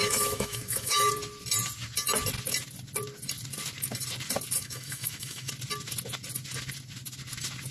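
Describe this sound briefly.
A slab of dried Ajax cleanser paste being crushed by a rubber-gloved hand in an aluminium foil pan.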